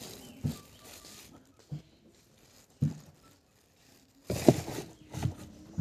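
Handling noises from a spin-on oil filter in its plastic bag and cardboard box: plastic crinkling and a few short knocks, the loudest about two-thirds of the way through.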